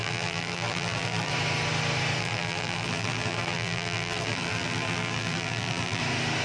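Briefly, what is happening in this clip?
Motorboat under way: its engine runs steadily with a low hum, over a broad rush of wind and water from the hull and wake.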